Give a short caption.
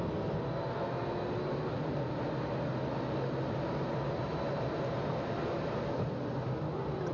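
Renault Clio's 90 hp 1.5-litre diesel engine pulling steadily at high speed, around 125 km/h, heard from inside the cabin together with steady road and wind noise.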